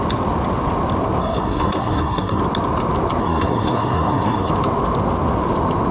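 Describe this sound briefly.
Red fox crunching dry food from a plate: a run of short, sharp clicks and crunches.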